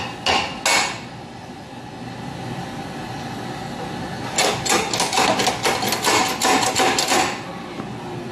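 Shop press being worked to push the bearing out of a water pump housing: metallic clicks, three at the start and then a run of about a dozen at roughly four a second from the middle to near the end.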